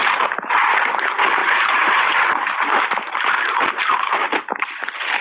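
Crunching of shaved ice, close-miked: a metal spoon scraping through it in a plastic tub and big bites being chewed, a dense run of crackles.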